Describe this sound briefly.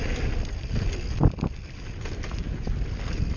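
Giant Glory downhill mountain bike ridden fast down a dirt trail: tyres rumbling over the dirt and the bike rattling, with wind buffeting the camera's microphone.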